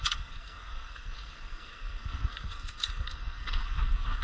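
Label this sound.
rustling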